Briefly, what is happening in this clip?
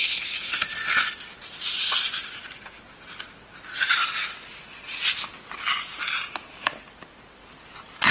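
Paper pages of a small hardcover book being turned and handled, rustling and sliding in a series of short swishes.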